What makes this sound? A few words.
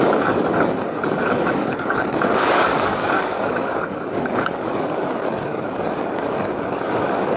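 wind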